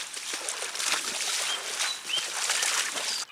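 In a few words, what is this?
duck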